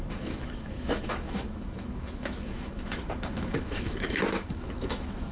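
Metal latches on an Epiphone Les Paul hard-shell guitar case being worked open by hand: a scattered series of clicks and clacks, the loudest cluster a little past halfway.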